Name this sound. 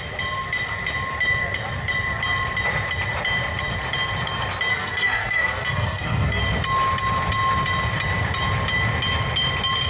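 crossing bell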